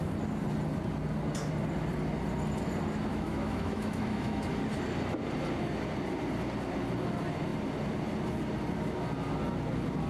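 Steady low drone of a moving vehicle heard from aboard, with a constant engine hum under rushing running noise and no change in level.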